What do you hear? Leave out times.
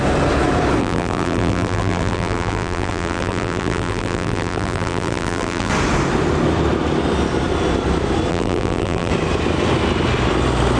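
A line of diesel farm tractors driving past one after another, several engines running at once with their pitches shifting as they go by, over steady tyre noise on a wet road.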